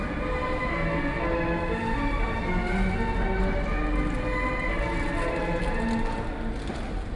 Da'an District, Taipei - In the bookstore lobby
In the bookstore lobby, TV ads sound, Footsteps
Binaural recordings, Sony PCM D50